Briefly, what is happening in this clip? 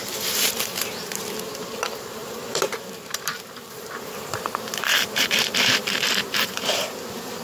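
Honeybees buzzing steadily around and inside an opened wooden box hive. Sharp knocks and scraping clicks of the wooden lid being lifted off the frames break in.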